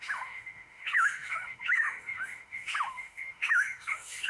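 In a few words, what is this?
birds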